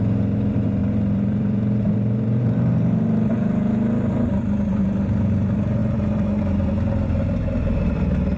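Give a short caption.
Turbocharged Harley-Davidson V-Rod V-twin running steadily at light throttle on a chassis dyno, held around 2,500 rpm in fifth gear while its fuel map is tuned.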